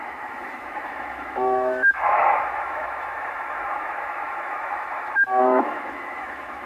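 The Russian military buzzer station UVB-76 ("The Buzzer", MDZhB) on 4625 kHz, heard through a Yaesu shortwave receiver's speaker: short, harsh buzz tones recurring every few seconds, with shortwave static hissing between them. A sharp click comes just before each buzz, and a louder swell of static follows the first buzz.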